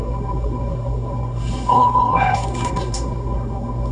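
Dräger ventilator beeping during its breathing circuit check: about two seconds in, two short even beeps, then a quick run of tones stepping down in pitch, followed by a few sharp clicks. A steady low machine hum runs underneath.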